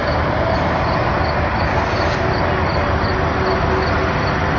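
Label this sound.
cricket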